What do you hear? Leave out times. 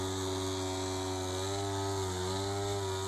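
DLE-55 single-cylinder two-stroke petrol engine of a large radio-controlled Sbach 342 aerobatic plane, held at hovering throttle with small dips and rises in pitch as the plane is balanced on its propeller.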